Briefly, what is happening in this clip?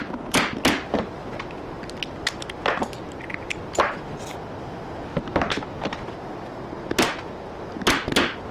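Trim strip being stapled onto the front of an OSB nesting box: about a dozen sharp, irregular strikes into the wood over a steady background noise.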